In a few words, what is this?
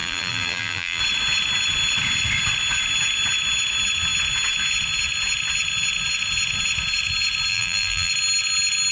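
passenger train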